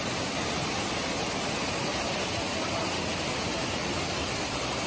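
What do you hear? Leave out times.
Waterfall cascading down rock slabs.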